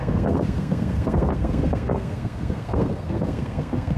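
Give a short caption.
Suzuki King Quad 750 ATV's single-cylinder engine running as the quad churns through deep mud and water.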